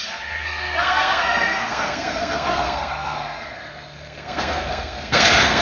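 Crowd voices in a large hall, then, about five seconds in, a loud thud of a wrestler's body hitting the wrestling ring mat, followed by a short echo.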